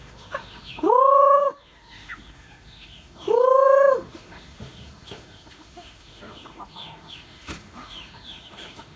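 Native chickens at feed: one bird gives two loud drawn-out calls about two and a half seconds apart, each under a second long, over a continual high peeping from the young birds.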